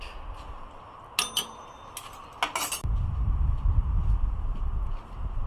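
Kitchenware clinking: a few short, sharp clinks of pots and dishes around one and a half and two and a half seconds in, the first with a brief metallic ring. A steady low rumble starts about three seconds in.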